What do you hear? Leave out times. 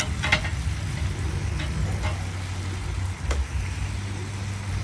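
Metal tongs clicking several times against the meat and grill while turning pork and chicken on a charcoal grill, over a steady low hum.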